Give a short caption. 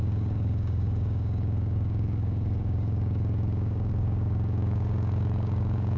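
Harley-Davidson Heritage Softail's Milwaukee-Eight V-twin running steadily at cruising speed, a low, even drone that holds the same pitch throughout.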